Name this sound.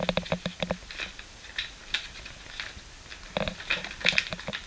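paper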